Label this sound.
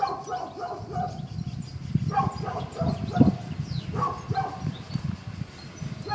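animal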